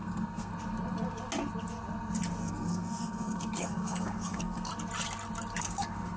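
Wet clay squelching and dripping under a potter's slip-covered hands as a large clay water pot (matka) is smoothed on a spinning potter's wheel, with many small wet clicks and one sharp click about a second in. A steady hum runs underneath.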